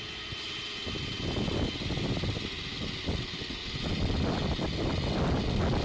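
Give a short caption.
Synergy N5 nitro RC helicopter being started.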